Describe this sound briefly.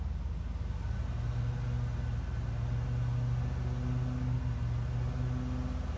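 Two supercharged V8s, a Dodge Charger Hellcat's and a Ford SVT Lightning pickup's, idle at the drag-strip starting line.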